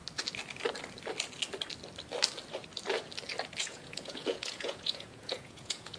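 A child chewing and biting chocolate close to the microphone: small irregular crunches and mouth clicks.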